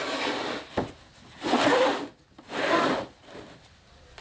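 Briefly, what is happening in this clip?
Two long runs of rapid, even hammer blows on a hollow plywood box, each knock ringing through the panels.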